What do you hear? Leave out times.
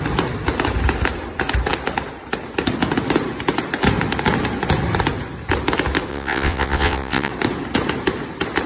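Aerial fireworks shells bursting.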